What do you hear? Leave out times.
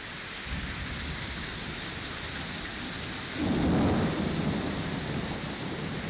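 Heavy rain and strong wind from a tornado's storm, a steady hiss under a low rumble.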